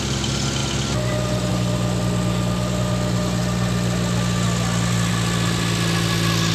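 Motorboat engine running with a steady drone, its pitch stepping up abruptly about a second in.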